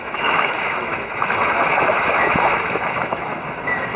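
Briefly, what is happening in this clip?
Monkeys (macaques) splashing and wading in shallow pond water.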